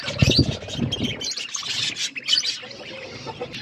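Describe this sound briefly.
A flock of budgerigars chattering: many overlapping high chirps, warbles and squawks, with brief lulls.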